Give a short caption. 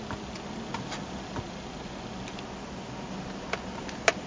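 A handful of sharp, irregular clicks and ticks, about eight, over a faint steady low hum inside a car cabin creeping slowly forward.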